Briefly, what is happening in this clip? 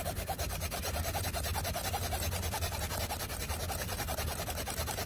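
Friction-fire hand drill: a velvetleaf spindle tip, spun rapidly back and forth between the palms, grinding steadily in the socket of a wooden hearth board, with a continuous fast rubbing.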